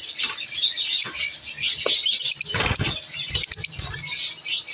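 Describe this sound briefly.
A cage of Fischer's lovebirds chattering: a continuous mass of shrill, high chirps and squeaks, with a few sharp clicks.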